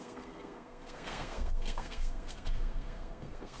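A person getting up and moving about: soft low thumps of footsteps and scattered knocks and rustles of handling, starting about a second in after a quiet moment with a faint steady hum.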